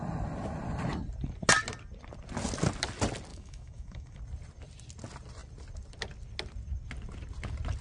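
A handheld power tool runs with a steady hiss and stops about a second in, followed by a sharp clack and a short clatter as the tool is put down on gravel. Faint shuffling and handling noises on the gravel follow as the poly pipe and submersible pump are lifted.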